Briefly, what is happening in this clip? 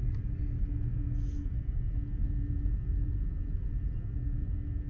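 Steady low rumble of a Eurostar high-speed train running.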